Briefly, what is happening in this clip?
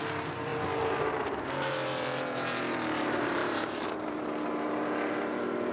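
Several classic Porsche 911 race cars' air-cooled flat-six engines running together, their overlapping pitches rising and falling as the cars accelerate out of a bend and pull away.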